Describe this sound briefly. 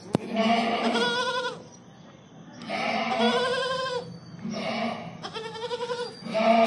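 Young Hyderabadi goat kid bleating over and over, about six quavering bleats in quick succession.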